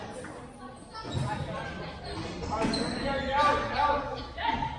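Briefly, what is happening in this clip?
Futsal ball kicks and bounces echoing in a large indoor hall, with players calling out.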